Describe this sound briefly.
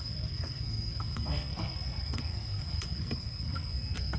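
Hand hoes chopping into loose, clumpy soil in irregular strikes, over a steady high-pitched insect trill.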